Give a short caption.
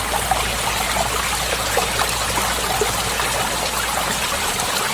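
Aquarium water trickling and splashing steadily, typical of a filter return running into the tank.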